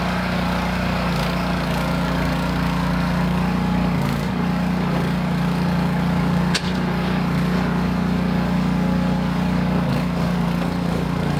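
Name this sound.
small engine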